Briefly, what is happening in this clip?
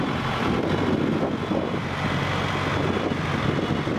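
JCB backhoe loader's diesel engine running under load as the front bucket pushes and scoops soil.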